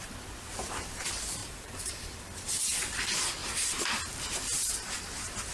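Pages of a picture book being turned by hand: paper rustling and flapping several times, with one sharper slap of a page about four seconds in.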